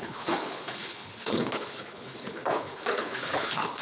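Irregular knocks and clatter, about five sharp ones, from chairs and equipment being bumped and moved about.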